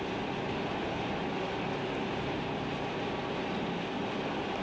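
A riverboat under way: a steady, loud rushing noise with a low hum underneath, from the boat's engines and its movement through the water, heard from the open deck.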